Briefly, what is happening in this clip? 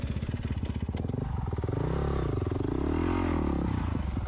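Off-road motorcycle engine running under way, its pitch rising and falling with the throttle.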